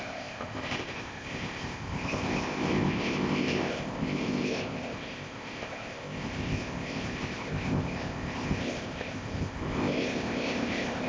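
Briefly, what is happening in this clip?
Electric locomotive's horn sounding as an express train runs through at speed, its pitch dropping briefly as the engine passes.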